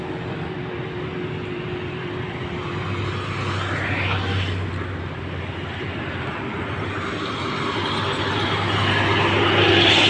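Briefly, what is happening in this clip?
Road traffic on an expressway: vehicles passing one after another with engine and tyre noise swelling and fading.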